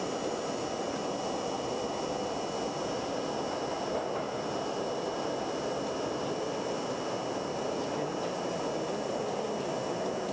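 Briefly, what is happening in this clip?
A New York City subway train running through a tunnel, heard from inside the car: a loud, steady noise of wheels on rails.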